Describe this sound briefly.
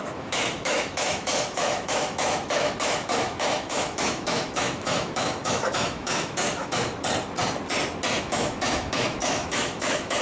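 Hand hammer beating a forged steel pan cold over a rounded stake.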